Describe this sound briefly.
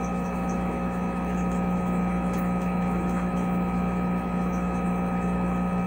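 Steady low hum of aquarium equipment, with faint steady higher tones above it.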